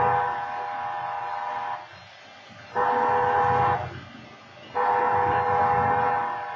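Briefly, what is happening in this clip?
Horns at a railroad grade crossing sounding the crossing signal.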